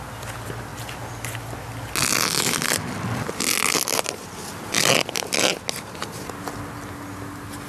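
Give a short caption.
Plastic bag of potting soil crinkling and soil being scooped and handled, in several short bursts.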